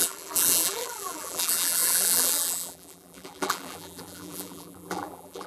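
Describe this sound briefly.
Pneumatic 5-inch high-speed sander grinding weld beads flush on a sheet-metal patch panel, its pitch swinging up and down as the disc bites and frees.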